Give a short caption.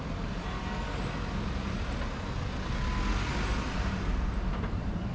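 Street traffic close by: van, minibus and lorry engines running, a steady low rumble.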